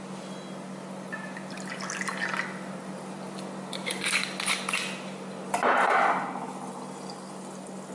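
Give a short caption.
Peach soju poured into a small glass measuring cup, with clinks of glass and a few knocks of bottle or glass on the board.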